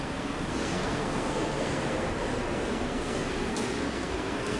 sonic survey of 18 spaces in the Istanbul Technical University Architecture Faculty
March 2010